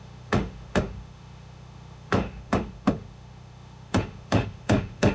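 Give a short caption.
A hammer tapping on a wooden deck rail.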